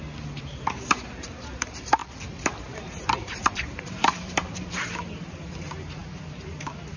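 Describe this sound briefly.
Handball rally.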